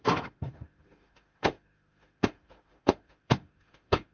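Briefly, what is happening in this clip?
A series of sharp knocks or taps.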